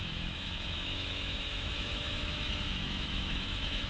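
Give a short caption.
Dirt bike engine running under way, its pitch rising and falling as the rider works the throttle.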